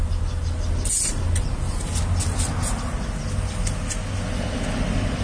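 WD-40 aerosol sprayed through its straw into a car side mirror's folding hinge: one short hiss about a second in, lubricating the hinge to stop it squeaking when it folds. A few faint clicks follow, over a steady low rumble.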